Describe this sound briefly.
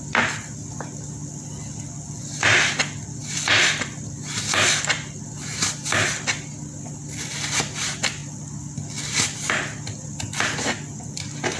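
Chef's knife slicing raw carrot into thin strips on a plastic cutting board.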